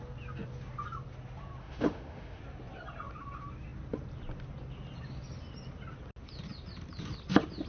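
Chickens clucking in the background, with a couple of light knocks early on. Near the end come two sharp knife chops through bok choy onto a wooden chopping board, along with a run of rapid, high, falling bird chirps.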